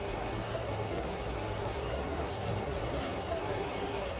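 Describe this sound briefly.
Shallow creek water running steadily, an even rushing sound throughout.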